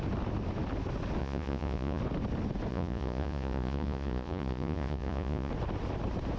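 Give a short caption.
Steady wind rush buffeting the microphone on a motorcycle riding at road speed, mixed with the bike's running and road noise.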